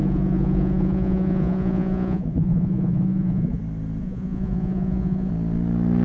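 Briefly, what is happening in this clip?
KTM 790 Duke's parallel-twin engine through an Akrapovic exhaust, ridden hard.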